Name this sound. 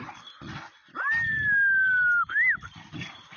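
dog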